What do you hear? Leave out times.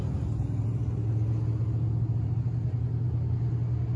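Dirt-track race car engines running at racing speed.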